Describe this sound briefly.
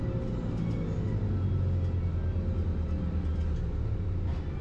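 Mercedes-Benz OM 906 hLA six-cylinder diesel of a Citaro city bus running under way through its Voith DIWA automatic, heard from inside the passenger cabin as a steady drone whose pitch shifts slowly, with tyre and road noise underneath.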